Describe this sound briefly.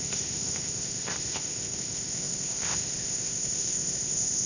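A steady, high-pitched chorus of insects droning without a break, with a faint low hum beneath it and a few soft ticks.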